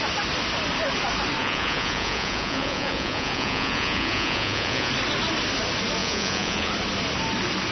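Busy city street ambience: a steady wash of traffic driving past, cars and trucks, under the chatter of a crowd.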